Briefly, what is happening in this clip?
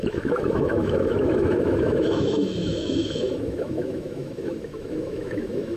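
Scuba diver's regulator breathing, heard underwater.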